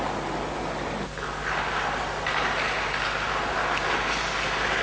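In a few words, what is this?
ice skates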